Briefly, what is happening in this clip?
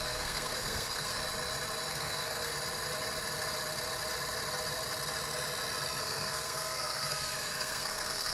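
Steady machine hum with a high-pitched whine over it, unchanging throughout, like a small motor or powered equipment running.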